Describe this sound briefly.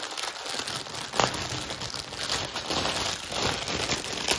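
Small plastic bags of diamond painting drills crinkling as they are handled and sorted, with a few sharp clicks among the rustle.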